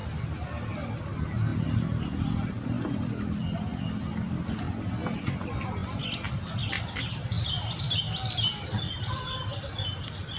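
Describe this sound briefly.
Outdoor lakeside ambience.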